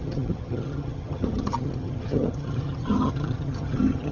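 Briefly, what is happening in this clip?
Domestic cat purring steadily close to the microphone, with a few faint soft rustles and taps.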